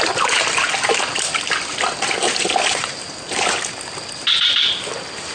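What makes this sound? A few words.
water splashing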